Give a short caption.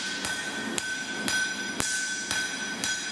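Hand forging hammer striking a red-hot steel sword blade on an anvil in a steady run of blows while the blade is forged, the anvil ringing with a high steady tone between strikes.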